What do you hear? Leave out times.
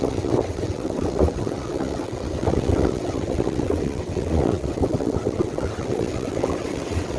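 Near-gale wind gusting on the microphone, with rough surf breaking and washing up a sandy beach.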